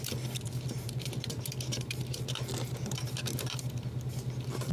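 Light, irregular clicks and scrapes of a small screwdriver working the terminal screws of a plastic System Sensor two-wire smoke detector base as wires are fastened, over a steady low hum.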